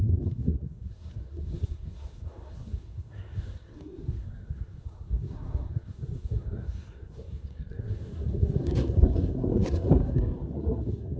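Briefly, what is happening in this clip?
Wind buffeting the microphone: an uneven low rumble that rises and falls in gusts, with faint voices underneath.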